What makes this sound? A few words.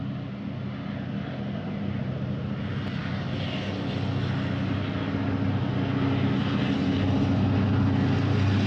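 diesel locomotive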